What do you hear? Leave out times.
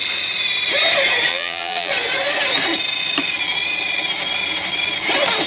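RC rock crawler's electric motor and geared drivetrain whining as the truck crawls up rock, the pitch rising and falling with the throttle and stopping now and then. Scattered short clicks come in between.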